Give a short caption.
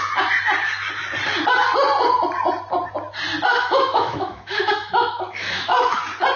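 Hearty laughter in quick runs of short bursts that break off and start again several times, over a faint steady low hum.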